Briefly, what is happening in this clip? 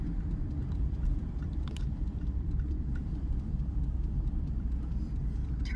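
Engine and road noise of a VW Winnebago Rialta motorhome heard from inside the cab while driving.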